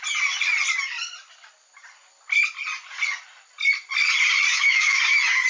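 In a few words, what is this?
parrot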